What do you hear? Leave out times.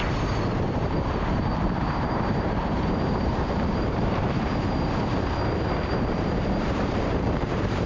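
Heavy wind noise on the microphone and road rush while riding an electric motorcycle.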